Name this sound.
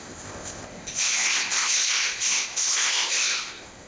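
pouring salt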